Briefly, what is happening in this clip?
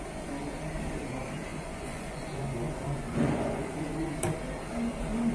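Indistinct background voices, too faint or distant to make out.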